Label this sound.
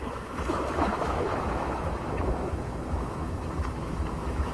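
wind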